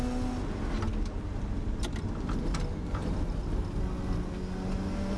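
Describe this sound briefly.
Mazda RX-8's two-rotor Wankel rotary engine under hard acceleration, heard from inside the cabin: the engine note climbs in pitch again and again as the car pulls through the gears, dropping back at each shift or lift, over steady road and tyre noise.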